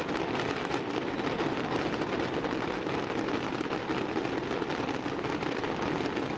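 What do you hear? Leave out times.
Fireworks display going off without a break.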